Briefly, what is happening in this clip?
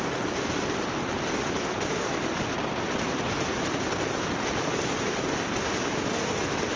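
Steady, unbroken rumble and rush of a vehicle travelling along a road: engine, tyre and wind noise at an even level.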